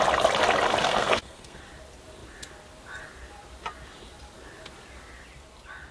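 Food in a hot, steaming cooking pot sizzling loudly, cut off sharply about a second in. After that there is only a faint background with a few light clicks.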